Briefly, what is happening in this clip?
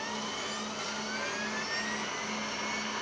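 HP LaserJet 5M laser printer warming up after power-on: its cooling fan hums steadily, with a few light clicks.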